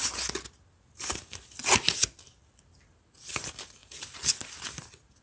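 Foil blind-bag trading-card packet being torn open and crinkled by hand, in three short rustling bursts.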